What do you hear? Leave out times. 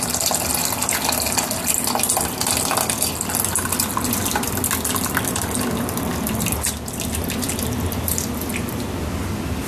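Seasoned meat broth poured from a stainless steel pan through a mesh strainer into a pot.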